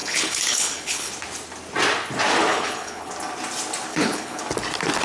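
Irregular metal clatter and clinks of a socket and ratchet working a water pump bolt loose, with a sharp click near the end.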